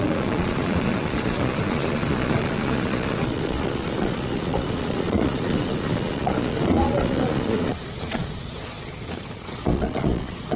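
Noodles, mushrooms and zucchini sizzling in a frying pan as they are stirred with wooden chopsticks, which click against the pan a few times. The sizzle dies down about seven and a half seconds in.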